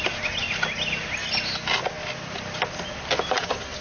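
Plastic cover being worked off the blade hub on the underside of a push lawnmower: a few sharp clicks and knocks, the loudest about three and a half seconds in. Birds chirp in the background early on.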